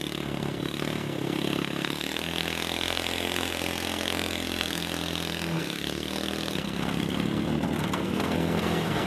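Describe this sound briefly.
Small gasoline engine of a mini Jeep running off-road over grass and mud, revving up and down over and over as the throttle changes.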